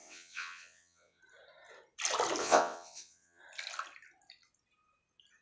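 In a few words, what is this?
pouring water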